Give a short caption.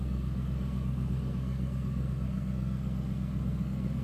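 2008 Ford Mustang GT's 4.6-litre three-valve V8 idling steadily through Pypes axle-back exhausts, still in its warm-up after a cold start.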